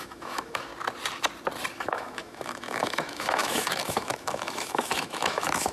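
A sheet of paper being handled, folded and creased by hand: scattered crisp rustles and sharp crackles, with a louder rustle about three seconds in.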